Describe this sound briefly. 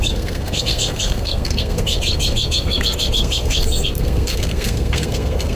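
Small birds pecking seed off a snowy wooden tabletop close by, a scatter of light taps.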